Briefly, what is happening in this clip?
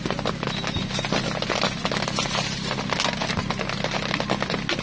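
Light clicks, taps and crinkling from hands handling things on a table while preparing food.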